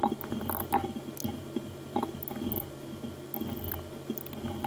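Light, scattered clicks and knocks from hands handling a graphics card and its metal backplate as the backplate comes off.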